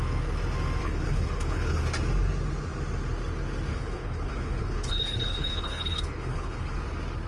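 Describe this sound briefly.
Ford Super Duty catering truck's engine running steadily, heard from inside the cab as a low hum.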